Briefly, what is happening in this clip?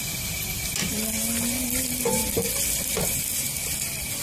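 Sausage slices and spaghetti frying in a pan over a gas stove flame, stirred with a wooden spatula that clicks against the pan.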